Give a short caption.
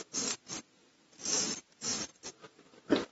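Straight razor scraping lathered stubble on the cheek and neck in a quick run of short strokes.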